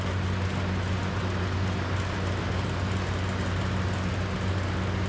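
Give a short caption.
A 1983 Whirlpool NCHBA 2.5-ton heat pump's outdoor unit starting up.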